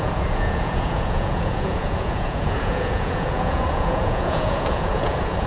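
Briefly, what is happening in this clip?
Indoor go-kart driving laps on a concrete track, heard from on board: a steady drive and rolling noise that runs on without a break.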